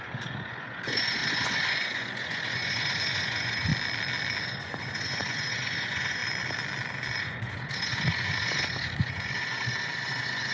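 A small handheld grinder runs against a slate slab, a steady high whine with grinding noise that starts about half a second in after a few light taps.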